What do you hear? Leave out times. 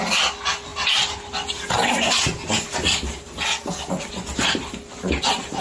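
Two Shih Tzus play-fighting: panting, snuffling and play-growling in quick, irregular bursts, with their bodies and paws scuffling on a quilt.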